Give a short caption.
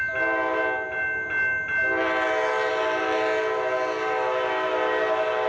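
Multi-chime air horn of an Amtrak P42DC passenger locomotive sounding a chord in repeated blasts as the train approaches. It ends with the grade-crossing signal of long, long, short, long blasts, with a bell ringing faintly underneath.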